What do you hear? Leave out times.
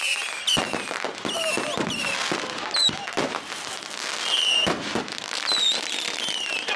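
Consumer fireworks going off in rapid succession: many sharp bangs and crackles, overlapped by several short whistles that fall in pitch.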